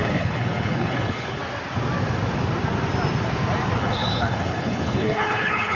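Congested city-street traffic: the steady din of motorcycle and car engines in a traffic jam, with a vehicle horn honking near the end.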